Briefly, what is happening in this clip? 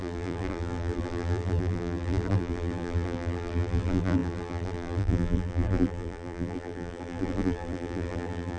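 Electric narrow-gauge tram running along its track, heard from the open top deck: a steady rumble of wheels and running gear with scattered clicks as the wheels pass over rail joints.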